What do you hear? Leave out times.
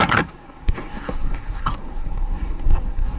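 Plywood panels of a car-camping bed-levelling platform being handled and lifted out.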